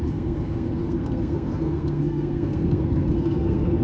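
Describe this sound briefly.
Cabin noise of a Boeing 737-800 with its CFM56-7B engines at idle thrust on the ground: a steady low rumble with a constant hum, and faint light rattles now and then.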